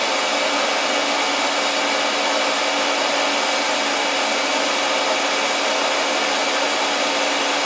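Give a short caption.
A steady fan-like hiss with a few faint steady tones runs throughout.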